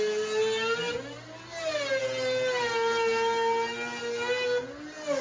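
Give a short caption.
Small trim router running at full speed and routing the plywood edge of a window opening, giving a high, steady whine.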